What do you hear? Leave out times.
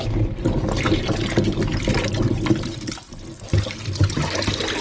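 Tap water running into a bowl of potatoes while hands rub and scrub them, the water splashing and sloshing around the potatoes.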